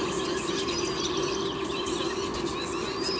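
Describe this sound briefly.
Many short, high bird chirps and a few thin whistles overlapping, over a steady low hum.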